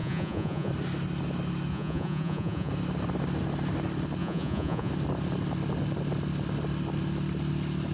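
Engine of the camera's own vehicle running steadily while driving at an even speed: a low, constant drone with road noise.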